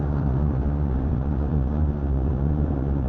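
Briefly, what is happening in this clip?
Motorcycle running steadily while being ridden along a road, a dense low rumble with no sudden events.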